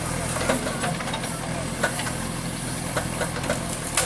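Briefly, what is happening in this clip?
JCB backhoe loader's diesel engine running steadily as its backhoe arm pushes into bush, with repeated sharp cracks of branches snapping.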